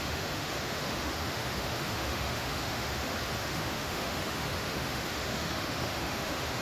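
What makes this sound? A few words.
stream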